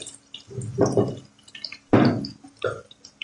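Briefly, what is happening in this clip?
Garlic and cumin seeds frying in oil in an aluminium pot, with scattered small pops and crackles.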